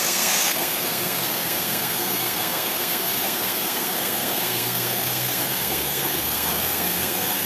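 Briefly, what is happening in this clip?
Steady rush of a small waterfall and stream, an even hiss of falling water.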